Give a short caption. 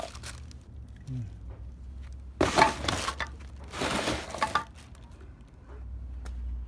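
A plastic cap clicks off an aerosol can of pruning sealer.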